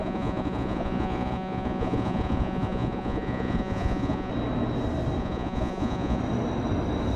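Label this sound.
electric train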